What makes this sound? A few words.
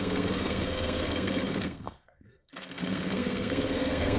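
sewing machine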